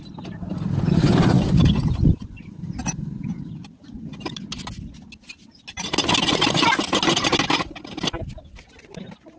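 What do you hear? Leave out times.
Hand pump being worked by its handle as it is tried out after repair with a new washer and nuts. The pump sounds in two loud, noisy spells.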